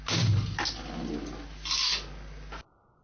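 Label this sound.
BB rifle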